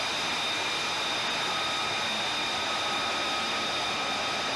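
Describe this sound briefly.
F-35B Lightning II's Pratt & Whitney F135 jet engine running steadily at a constant power setting, loud, with a steady high whine over the rush of the exhaust.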